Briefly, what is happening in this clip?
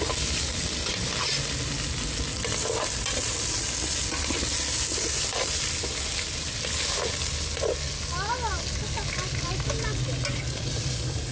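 Pieces of meat frying in oil in a metal pot over a wood fire, a steady sizzle, as they are turned and stirred with a metal spoon, with scattered clicks and knocks against the pot.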